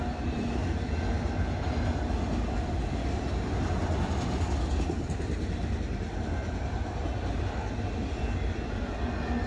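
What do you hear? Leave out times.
Freight train's autorack cars rolling past: a steady rumble and clatter of steel wheels on the rails.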